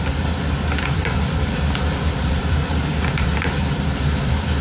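A few scattered computer keyboard keystrokes: one near the start, one about a second later, and two in quick succession later on, over a steady faint hiss.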